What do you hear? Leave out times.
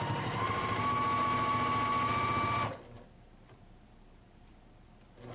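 Juki TL-2010Q straight-stitch sewing machine stitching down a folded fabric strip in five separate runs.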